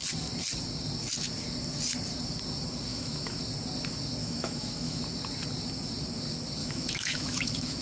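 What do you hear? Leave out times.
Crickets chirring steadily, with water dripping and splashing and sharp clicks from vegetables being cut, peeled and rinsed by hand in a steel bowl of water.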